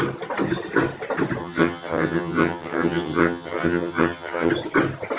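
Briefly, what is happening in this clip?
Automatic soft loop and patch handle plastic bag making machine running, with a steady, evenly repeating mechanical clatter from its strokes.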